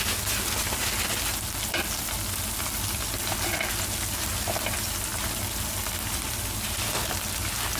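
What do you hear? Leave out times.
Grilling cheese sizzling on a hot griddle, a steady hiss, with a few sharp clicks and scrapes of metal tongs working the cheese on the plate.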